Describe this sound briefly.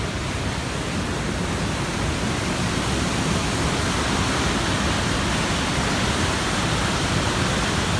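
Bracebridge Falls in record flood: a steady, full rush of floodwater pouring over the falls and dam.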